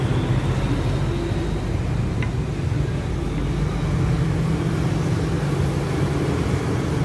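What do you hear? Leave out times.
Steady low rumble of road traffic, a continuous background din with no distinct events.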